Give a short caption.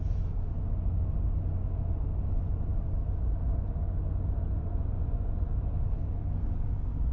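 A car driving along the road: a steady low rumble of engine and road noise that holds unchanged throughout.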